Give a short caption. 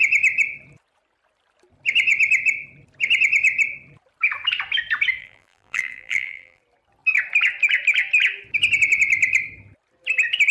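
Yellow-vented bulbul (trucuk) singing.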